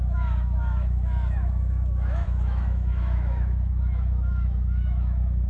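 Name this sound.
crowd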